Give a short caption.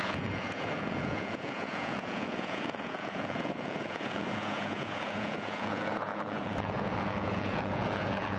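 Bell AH-1Z Viper attack helicopters flying low past, with a steady, loud rotor beat. The sound changes abruptly a few times.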